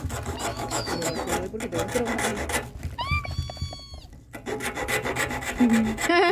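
A knife blade scraping and rasping against the shell of a calabash (tapara) gourd, in a run of short rough strokes, as the gourd is shaped into a totuma bowl. A brief high call cuts in about halfway through.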